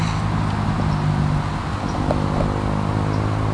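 A single crisp click as a diamond-faced sand wedge strikes a golf ball on a short pitch, just after the start, followed by a faint steady low hum.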